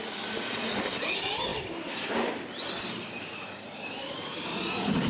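Radio-controlled monster truck driving on concrete, its electric motor whining and rising and falling in pitch as the throttle is worked.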